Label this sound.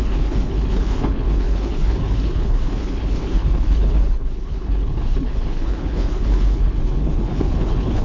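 car road noise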